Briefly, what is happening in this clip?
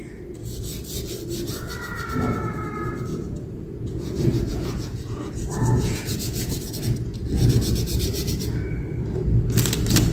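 Paintbrush scrubbing thick paint onto paper in repeated back-and-forth strokes, a faint rubbing, scratching sound that comes in several bursts.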